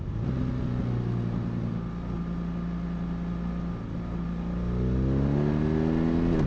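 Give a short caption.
BMW R1200RS LC's liquid-cooled boxer twin engine running under way.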